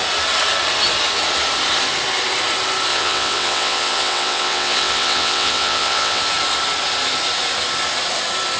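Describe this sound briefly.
iRobot Roomba 532 robot vacuum running.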